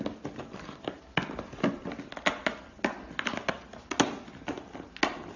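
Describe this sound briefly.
A ball clattering around a plastic cat ball-track toy as cats bat at it.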